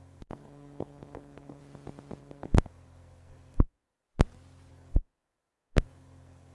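Gorenoise recording: a steady low electrical hum with a scatter of small clicks, then five loud sharp pops. Twice the hum cuts out abruptly to dead silence and comes back, each cut marked by a pop.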